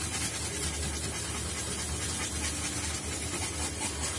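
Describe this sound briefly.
Paintbrush scrubbing paint around on a polystyrene foam slab: a soft, steady scratchy rubbing.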